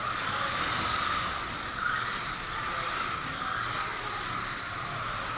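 Kyosho Mini-Z MR-02 RC car with a 70-turn PN brushed motor running laps: a steady high whine and hiss that swells and fades a little as the car speeds up and slows.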